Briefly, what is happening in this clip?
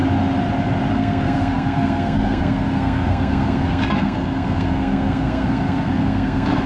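Truck-mounted water-well drilling rig and its air compressor running with a steady, loud hum.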